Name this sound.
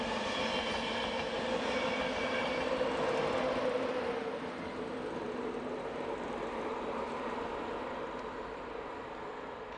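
electric train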